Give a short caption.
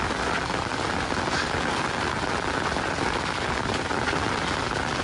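Rain falling steadily on surfaces: a dense, even hiss with scattered sharper ticks of individual drops.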